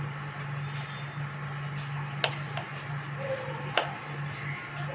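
Light, scattered clinks and ticks of a stack of bangles knocking together and against the metal bread tin as a hand presses seeds into the dough, with two sharper clicks about two and three and a half seconds in. A steady low hum runs underneath.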